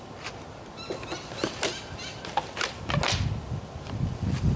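Rubber bands being stretched over a foam-board wing and let go, giving a string of short, sharp snaps and clicks. The loudest snap comes about three seconds in, followed by a low rumble.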